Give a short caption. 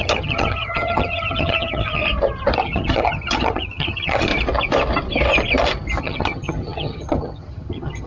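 A flock of 55-day-old Silver Laced Wyandotte chicks peeping in rapid high trills, among scattered sharp clicks and scuffs.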